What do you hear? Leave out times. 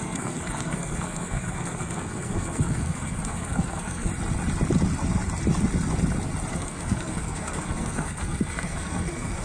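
Full, unthrottled stream of water from a 2-horsepower deep-well submersible pump pouring out of a steel discharge pipe and splashing into a plastic drum, a steady gushing with a low hum underneath.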